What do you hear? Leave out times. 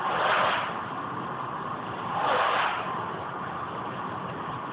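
Steady engine and tyre noise of a car cruising at about 80 km/h on a highway, picked up inside the car by a dashcam.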